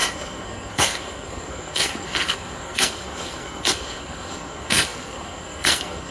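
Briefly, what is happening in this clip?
Short-handled hoe chopping into grassy soil.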